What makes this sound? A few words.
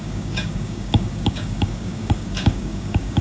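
stylus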